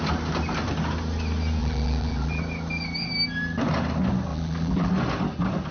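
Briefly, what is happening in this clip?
Diesel engine of a Samsung SE350LC-2 excavator, a larger replacement engine running without its engine cover, working steadily with a constant low hum.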